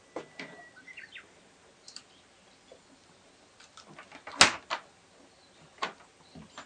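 A scatter of short clicks and knocks, the loudest one a little past the middle, with a few faint high bird chirps.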